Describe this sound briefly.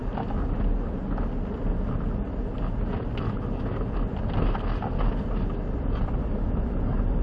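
Cabin sound of a Ford Raptor pickup driving slowly over a rough dirt trail: a steady low engine and tire drone with scattered small knocks and rattles from the uneven ground.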